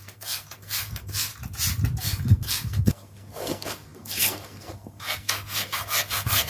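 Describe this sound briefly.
Scrubbing inside a car's wheel arch: rapid back-and-forth rubbing strokes against the grimy wheel house and suspension parts, with a few short pauses.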